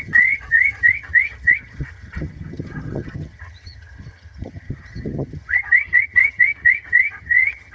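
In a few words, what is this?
dog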